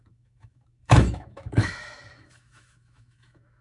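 Plastic border punch pressed down hard through patterned paper: two loud clunks about two-thirds of a second apart, the second trailing off over about a second. The punch is stiff and hard to press.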